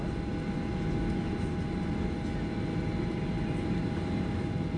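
Cabin noise inside a Boeing 737-800 taxiing on the ground, its CFM56 engines at idle: a steady low rumble with a thin, even whine over it.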